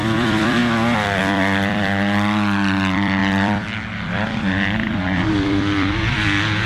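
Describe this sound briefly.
KTM motocross bike's engine revving hard through corners and straights, its pitch rising and falling over and over as the rider opens and closes the throttle.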